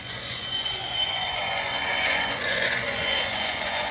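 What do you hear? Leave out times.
Small hand-held electric rotary grinder running at high speed as it ports a motorcycle cylinder head, its whine wavering in pitch as the bit loads up in the port.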